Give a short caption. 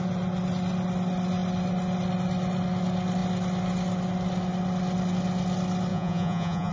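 Tracked rice combine harvester running steadily while harvesting.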